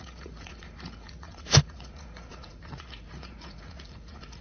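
Boxer puppy licking peanut butter off a paper plate: a run of soft, wet licking and smacking sounds, with one single louder knock nearly two seconds in.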